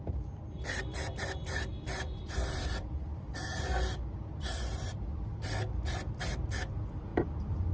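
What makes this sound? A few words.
aerosol spray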